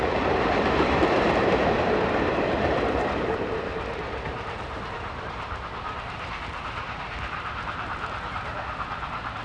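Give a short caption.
Steam passenger train behind a K2 locomotive rushing past, a steady rumble with rail clatter; its chime whistle cuts off in the first moment.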